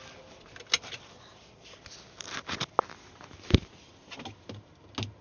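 A string of irregular clicks, knocks and rattles of things being handled inside a car's cabin, with one louder thump about three and a half seconds in. A short steady tone sounds right at the start.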